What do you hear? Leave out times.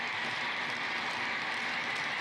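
Märklin model locomotive from the 1970s running along the track: a steady mechanical whirr of motor and gearing.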